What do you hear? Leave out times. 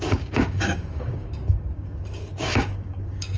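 Chef's knife chopping through eggplant onto an end-grain wooden cutting board.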